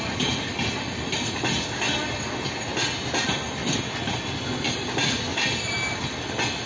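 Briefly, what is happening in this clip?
Passenger train coaches rolling past close by.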